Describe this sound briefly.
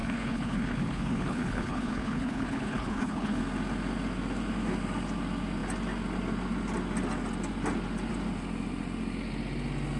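LS compact tractor's diesel engine running steadily while dragging a box blade through loose dirt.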